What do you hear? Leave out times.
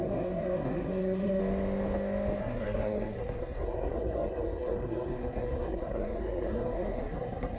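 Race car engine heard from inside the cockpit under hard acceleration, the revs climbing and dropping sharply at each upshift.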